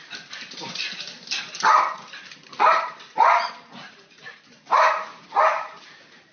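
A pet dog barking in play, about six sharp barks spaced roughly a second apart, with a quieter stretch near the end.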